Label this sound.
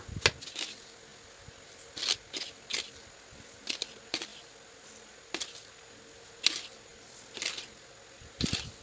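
pouring sugar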